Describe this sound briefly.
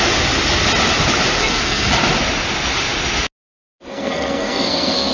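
Onboard sound of a JR Central 373 series electric train running, a loud rush of wheel and traction noise that slowly eases.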